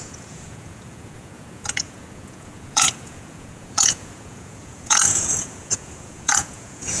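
Mouth noises close to the microphone: about six short, sharp lip smacks and tongue clicks at irregular intervals, one about two-thirds of the way in a little longer than the rest.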